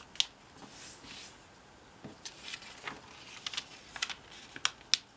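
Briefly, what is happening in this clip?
Origami paper being handled and folded by hand: rustling, with sharp crisp clicks as creases are pressed and sheets are flipped on the table.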